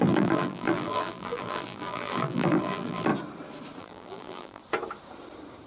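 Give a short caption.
Gloved hand rubbing and scraping over rusty excavator engine parts in irregular strokes, with a few light clicks.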